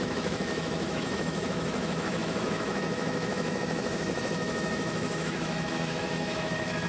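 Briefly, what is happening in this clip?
Helicopter turbine engine and rotor heard from inside the cabin during lift-off and climb.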